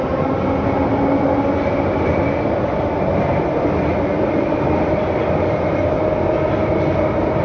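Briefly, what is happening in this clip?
Interior of a London Underground 1972-stock tube train running at speed through a tunnel.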